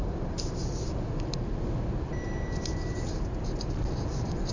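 Steady road and engine rumble of a car cruising at motorway speed, heard from inside the cabin, with a few faint light clicks and one short high tone a little past halfway.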